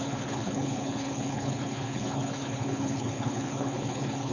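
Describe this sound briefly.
Steady mechanical hum with a faint hiss, like a kitchen fan running.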